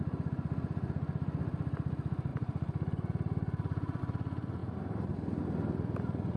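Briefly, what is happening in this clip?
A vehicle engine running close by.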